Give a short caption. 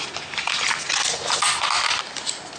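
Paper and cardboard packaging of an Apple MagSafe charger crinkling and rustling as it is unwrapped and its box flaps pulled open by hand, with scattered small taps and scrapes.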